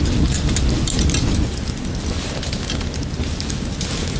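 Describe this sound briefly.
Metal double-pointed knitting needles clicking lightly against each other as wool is knitted in the round.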